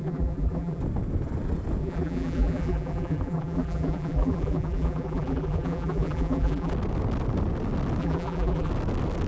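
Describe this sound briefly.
Loud, steady wind rumble on the microphone of a moving motorcycle, a Hero Xpulse 200, with road and engine noise under it.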